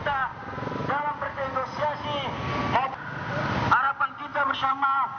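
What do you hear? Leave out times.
A voice speaking over a steady din of motorcycle traffic.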